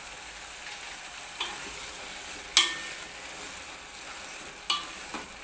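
Wooden spoon stirring fried omena (small silver cyprinid fish) and tomatoes in a speckled stone-coated pot over heat: a steady sizzle with several sharp knocks of the spoon against the pot, the loudest about three seconds in.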